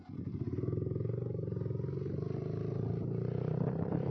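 Motorcycle engine running under way, heard from on the bike. It grows louder in the first second, then holds a steady note with its firing pulses plain.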